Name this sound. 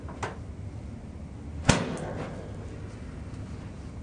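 spinal adjustment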